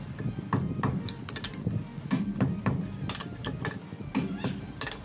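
Metal clinks and taps of an L-shaped lug wrench being fitted onto and turning a car wheel's lug nuts: a string of sharp, irregular clicks as the wheel nuts are tightened.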